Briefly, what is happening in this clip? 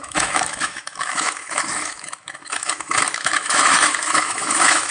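Cardboard Lego set box being opened by hand and its plastic bags of bricks crinkling and rattling as they are pulled out and handled.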